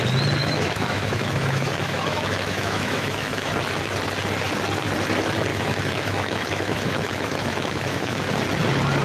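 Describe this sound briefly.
Steady rain falling on an umbrella held overhead and on the wet road.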